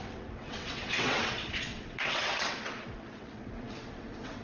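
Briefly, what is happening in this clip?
Bags rustling and things being put down on a stone kitchen counter: a run of knocks and clatters.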